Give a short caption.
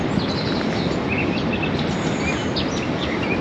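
Woodland ambience: a steady background hiss with many small birds chirping and trilling here and there.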